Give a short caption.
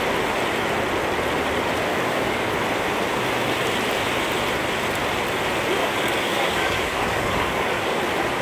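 Steady rushing of water, an even hiss with no breaks, from flood water running high.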